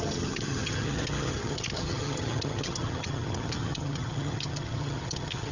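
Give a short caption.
A motor vehicle's engine running steadily.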